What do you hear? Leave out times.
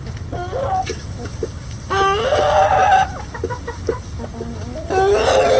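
Backyard chickens clucking softly.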